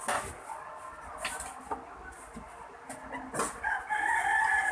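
A sharp click a fraction of a second in, a few fainter ticks, then a rooster crowing in one long call from about four seconds in.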